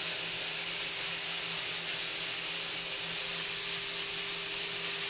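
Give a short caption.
CNC router spindle spinning a 3D-printed impeller fan on its collet at about 24,000 rpm: a loud, steady rush of air with a constant whine underneath.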